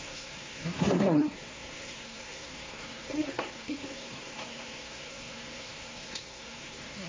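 Metal spoon clicking against a bowl a few times while eating, over a steady background hum and hiss, with one brief louder sound about half a second in.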